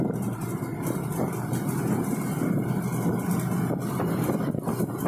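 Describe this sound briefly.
Steady riding noise from a moving motor scooter: the engine running under wind buffeting the microphone.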